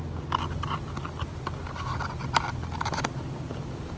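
Fingers handling a cardboard Happy Meal box: light scrapes, rubs and taps on the card as the lid tabs are worked, with a sharper click about two and a half seconds in and a few more just after three seconds.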